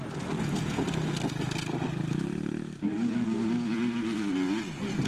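Enduro motorcycle engine revving hard on a dirt track, its pitch rising and falling with the throttle.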